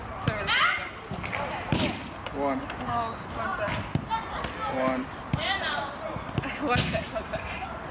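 A football being juggled off the foot and thigh in keepy-ups: a dull thud at each touch, about five touches spaced over a second apart.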